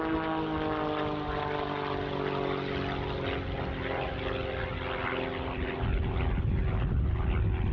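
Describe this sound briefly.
Aerobatic biplane's propeller engine droning, its pitch sliding slowly down.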